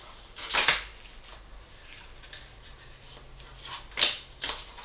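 Clear plastic blister packaging of RAM modules being handled with gloved hands: a plastic crackle about a second in, then a few sharp clicks near the end, over a faint low hum.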